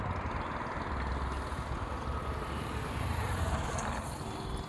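Steady road-traffic noise, a continuous low rumble with an even hiss above it.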